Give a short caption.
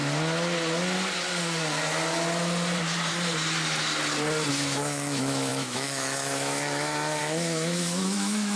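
Skoda 130 rally car's rear-mounted four-cylinder engine running hard, revs climbing and dropping again and again through the gears as the car drives the stage.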